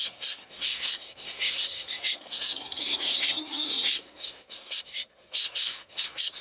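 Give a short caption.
Snipe giving harsh, rasping calls in rapid, dense runs, broken by a few brief pauses; a recorded call of the kind played to lure snipe into nets at night.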